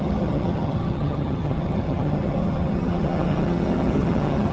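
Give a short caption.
Steady low rumble inside a 2021 Mercedes-Benz Conecto city bus, from its OM936 inline-six diesel and Voith automatic drivetrain, heard from the passenger cabin.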